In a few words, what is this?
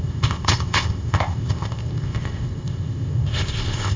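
handling noise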